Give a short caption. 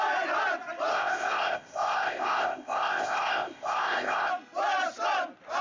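Many car horns sounding together in long, held, overlapping blasts from a line of cars.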